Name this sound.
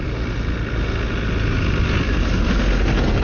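4x4 engine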